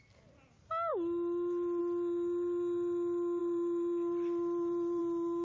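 Grey wolf howling: one long howl beginning about a second in. It opens with a quick drop in pitch, then holds a single steady note for about five seconds.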